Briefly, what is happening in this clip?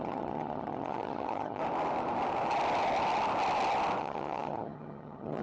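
Moped ride heard from the machine: wind rushing over the microphone with the moped's engine running underneath.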